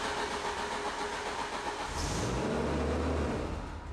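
Ride-on industrial street sweeper's gasoline engine running just after a choke start, growing louder about two seconds in and easing off slightly near the end.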